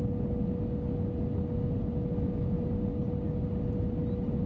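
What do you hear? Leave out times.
Airbus A320 cabin noise heard at a window seat over the wing on approach with flaps extended: a loud, steady rush of airflow and jet engine noise with a constant hum tone running through it.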